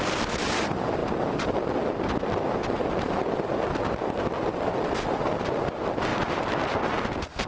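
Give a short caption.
Steady, loud wind noise buffeting the microphone of an electric bike riding at speed, covering other sound.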